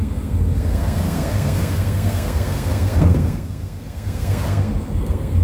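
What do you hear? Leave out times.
Small sample fulling milling machine with Azobè wood rollers running, with a steady low drive rumble.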